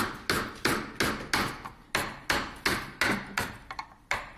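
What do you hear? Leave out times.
Mallet striking the handle of a carving gouge as it cuts into a wooden chair leg.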